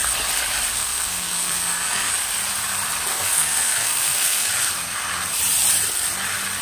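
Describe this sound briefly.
Mutton and onion masala sizzling in hot oil in a kadai as it is stir-fried and turned with a wooden spatula, a steady hiss.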